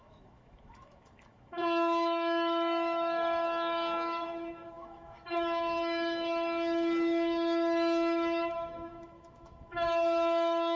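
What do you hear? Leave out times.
A horn salute for a departing freighter.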